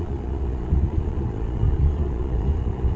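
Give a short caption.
Boeing 737 twin-jet airliner on its landing roll: a steady low engine rumble with a thin high whine.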